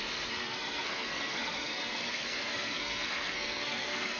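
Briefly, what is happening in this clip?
Band sawmill running, its band blade cutting lengthwise through a block of teak: a steady whine over constant machine noise.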